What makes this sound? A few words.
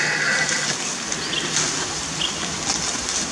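animal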